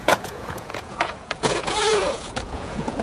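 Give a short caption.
Skateboard wheels rolling over a concrete skatepark bowl, with several sharp clacks as the board's tail and wheels strike the concrete and coping.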